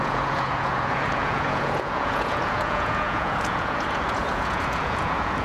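Steady noise of city road traffic, with a low steady drone for about two seconds near the start.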